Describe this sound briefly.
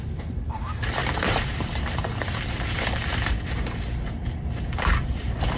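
Clear plastic shrink wrap crinkling and crackling as it is slit and pulled away by hand.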